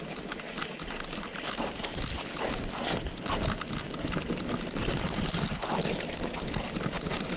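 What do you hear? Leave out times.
Mountain bike riding over a rough trail: the tyres rolling and the bike rattling with many quick, irregular knocks and clicks, slowly getting louder.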